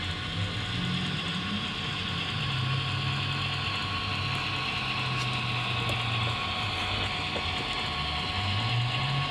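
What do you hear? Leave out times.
Model Victorian Railways B class diesel locomotive running with its goods train: an engine sound whose low pitch steps and glides up and down, over a steady hum and the rolling hiss of wheels on track.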